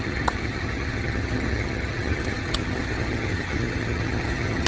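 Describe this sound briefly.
Two coupled Cantus Stadler FLIRT electric multiple units running past: a heavy low rumble with scattered sharp clicks.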